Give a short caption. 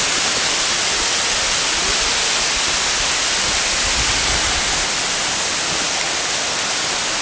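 Steady rushing hiss with no distinct events, even in level throughout.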